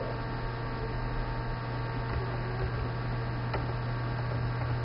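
Steady low electrical hum on the recording, with a single faint click about three and a half seconds in.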